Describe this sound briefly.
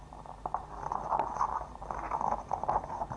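A folded paper poster being unfolded and turned over by hand: paper rustling and crinkling, with a few sharp crackles along the way.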